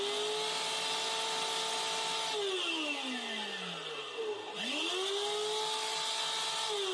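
POLTI Lecoaspira 705 AL washing vacuum cleaner's electric motor starting up with a loud hum, running steadily for about three seconds, then winding down with falling pitch; it starts and winds down a second time about four and a half seconds in. The loud humming is the fault: the repairer thinks it more likely the motor's bearing.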